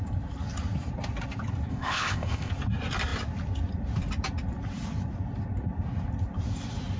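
Small lidded takeout steak-sauce container being handled and opened: light rustling and small clicks, with one sharp snap about three seconds in, over a steady low rumble.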